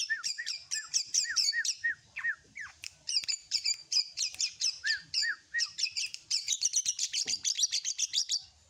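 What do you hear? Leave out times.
Young drongo singing: fast bursts of sharp chattering notes with runs of short falling whistles, broken by brief pauses.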